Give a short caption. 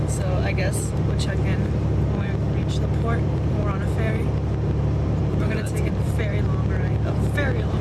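Steady low drone of a coach bus's engine and road noise heard from inside the passenger cabin, unchanging throughout, with voices talking quietly over it.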